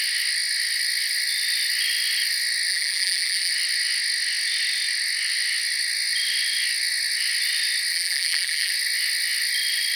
Soundscapes > Nature
Night Insects in September - Midwest US (loop)
Night chorus recorded after midnight in rural northern Indiana. Crickets, katydids, and (I think some) cicadas can be heard. Recorded with a Tascam Portacapture X6 using internal mics. Some EQ'ing applied, loops seamlessly.
crickets, ambient, ambiance, summer, chorus, bugs, nature, indiana, insects, cicada, ambience, midwest, field-recording, rural, x6, portacapture, pond, night, seamless, tascam, cricket, forest, woods, katydid